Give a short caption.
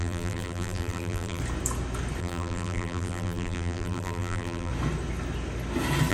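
Hot cooking oil dripping from a lifted filter-screen frame back into the pool of oil in a filtration machine's stainless steel tank, over a steady background hum.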